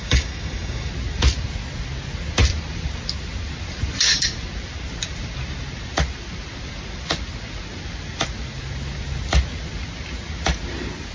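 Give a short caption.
Bristles of dyed-weasel and marten eyeshadow brushes flicked with a fingertip to test their snap.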